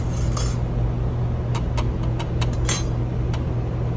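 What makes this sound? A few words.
cutlery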